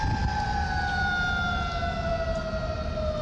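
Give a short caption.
Fire truck siren wailing in one long slow cycle.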